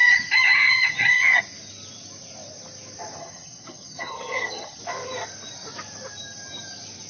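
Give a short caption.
Egyptian Fayoumi roosters crowing.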